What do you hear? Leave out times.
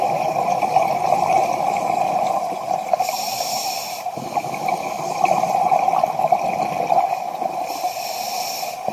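Scuba diver breathing through a regulator underwater: short hissing inhalations alternating with gurgling bursts of exhaled bubbles, about seven breaths, over a steady hum.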